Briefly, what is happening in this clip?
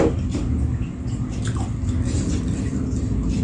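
Close-up crunching and chewing of crispy battered fried Indonesian snacks (gorengan).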